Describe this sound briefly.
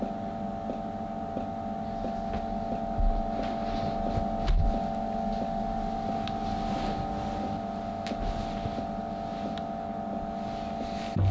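A steady electrical hum with several fixed tones, broken by dull thumps.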